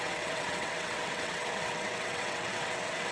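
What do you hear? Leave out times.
Kurabo Mazerustar KK250 planetary mixer running its mixing cycle, a steady whirring hum with a few steady tones as the container revolves and spins.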